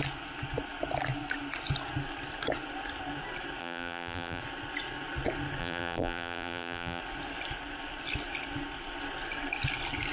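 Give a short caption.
Seawater sloshing and dripping against a waterproof camera housing held at the ocean surface, heard muffled through the case: scattered small pops, drips and splashes over a steady hiss.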